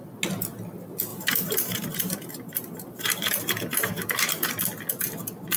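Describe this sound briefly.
A glass test tube of sand-like silicon dioxide grains and small rocks in water being mixed.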